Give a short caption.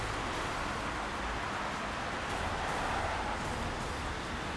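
Steady city traffic noise: an even wash of sound with a low rumble and no distinct events.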